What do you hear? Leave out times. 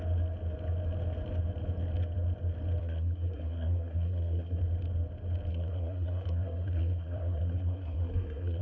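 Steady wind rush and low buffeting on the bike-mounted camera's microphone as a mountain bike rolls fast along asphalt, mixed with the tyres' road noise.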